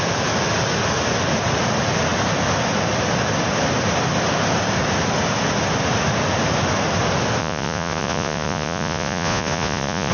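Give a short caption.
Flash-flood torrent of muddy, churning water rushing down a mountain river gorge after a dam collapse: a loud, steady rushing noise.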